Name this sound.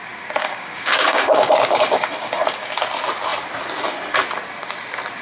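plastic sheet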